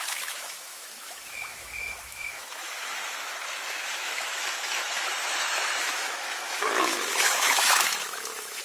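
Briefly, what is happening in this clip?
Sea water washing in and drawing back: a steady rush that swells and fades several times.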